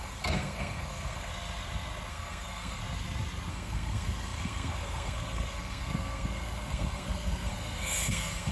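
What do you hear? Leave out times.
Heavy diesel earthmoving machinery running with a steady low rumble.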